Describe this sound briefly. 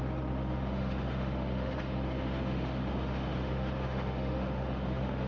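John Deere X495 garden tractor's three-cylinder diesel engine running steadily under load as the tractor pushes snow with its front blade.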